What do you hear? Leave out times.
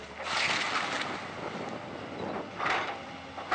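Volvo tracked excavator's diesel engine running steadily while the machine crunches through the timber roof and walls of an old wooden building: repeated cracking, snapping and splintering of wood.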